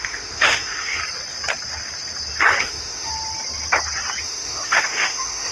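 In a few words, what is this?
footsteps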